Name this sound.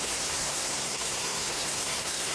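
rain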